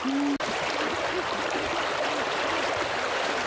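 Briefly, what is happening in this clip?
Shallow rocky river water rushing and splashing as children wade and slap through it with their hands and feet.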